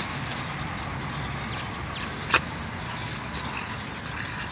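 Two dogs play-fighting on a dirt path, quiet apart from a short sharp click near the start and a louder one about two and a half seconds in.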